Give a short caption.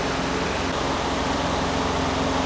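Electric fan running steadily: a motor hum with a few steady tones under a rushing-air hiss.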